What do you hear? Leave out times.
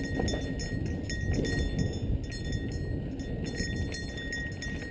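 Santa Cruz Tallboy 29er mountain bike rolling fast down a dirt trail: a steady rumble of tyres and wind with the bike rattling and knocking over bumps.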